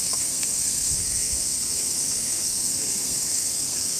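Cicadas singing in a steady, unbroken high-pitched chorus, with faint low rustles beneath.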